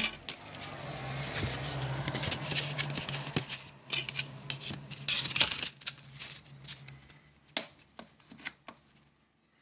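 Handling noise from VCD packaging: cardboard sleeves and a plastic disc case rustling, scraping and clicking, over a low steady hum that stops shortly before the end.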